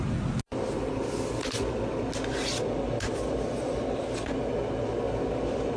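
Steady indoor room noise that drops out briefly under a second in, with about five short, sharp clicks scattered through it.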